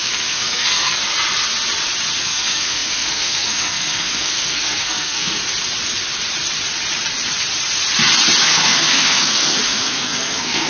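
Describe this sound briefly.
Lamb shanks sizzling in their own rendered fat in a hot stainless steel pan.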